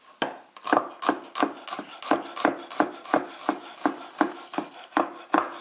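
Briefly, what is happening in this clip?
Chef's knife mincing garlic cloves on a wooden cutting board.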